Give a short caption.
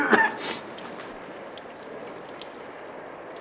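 An old man coughing.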